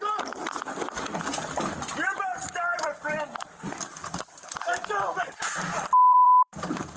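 Body-camera audio of a struggle at close range: raised voices talking over each other, with clothing rustle and knocks, then a steady bleep about five and a half seconds in that blanks out a word.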